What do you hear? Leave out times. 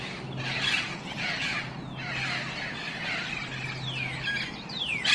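Parakeets calling in a flock.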